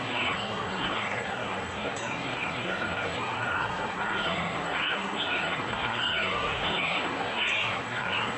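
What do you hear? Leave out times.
Wild songbirds chirping and calling on and off over a steady background hiss from a trail camera's microphone.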